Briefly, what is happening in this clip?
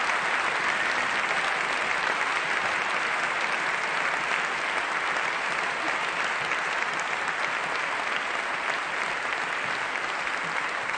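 A large audience applauding.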